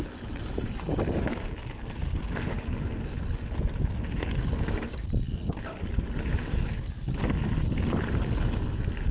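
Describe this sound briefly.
Wind rumbling on a mountain bike rider's camera microphone while riding downhill, with the tyres rolling over a dirt trail and scattered knocks and rattles from the bike over bumps.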